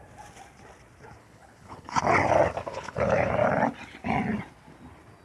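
Central Asian Shepherd Dog puppies play-fighting, growling in three rough bursts a little over one and a half seconds in, the last one short.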